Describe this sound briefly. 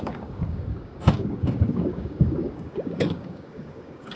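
Small fishing boat on a river: scattered knocks and clicks over water and wind noise.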